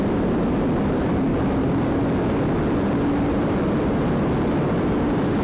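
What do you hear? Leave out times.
Kawasaki ZX-10R sportbike's inline-four engine cruising at a steady note, mostly buried under loud wind rush on the microphone.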